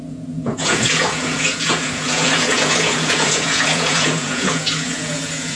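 Water running from a tap, turned on about half a second in and then running steadily, with a few small clicks early on.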